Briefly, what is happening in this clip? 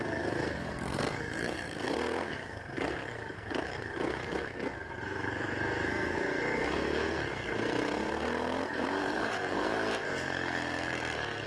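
Off-road engine riding a dirt track, revving up and down again and again as it accelerates, shifts and backs off.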